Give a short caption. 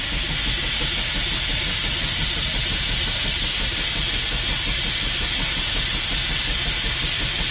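McLaren steam road locomotive running under load on a belt-driven dynamometer, with a loud, steady hiss of steam over its low running noise.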